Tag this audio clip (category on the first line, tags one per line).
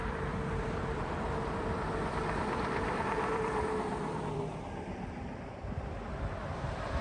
Sound effects > Vehicles
highway
road
truck